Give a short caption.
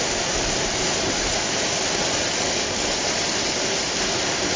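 Waterfall: a steady, loud rush of falling and splashing water.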